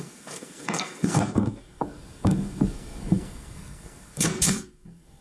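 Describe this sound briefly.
Pneumatic stapler shooting staples into a plywood marten box.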